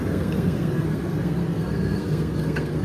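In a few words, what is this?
truck engine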